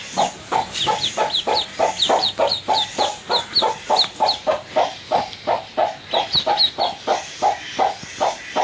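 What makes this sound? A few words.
ducklings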